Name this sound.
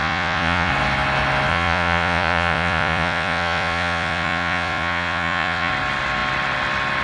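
machine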